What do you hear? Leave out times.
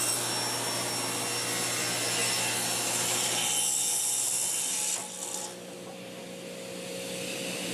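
Table saw ripping a rough-sawn oak board lengthwise along the fence, the blade cutting through the wood under a steady motor hum.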